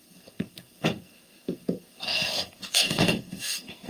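Handling noise from a clear plastic quilting ruler and cotton fabric pieces on a cutting mat: a few light knocks as the ruler is lifted and set down, then sliding and rustling, with one sharp click about three seconds in.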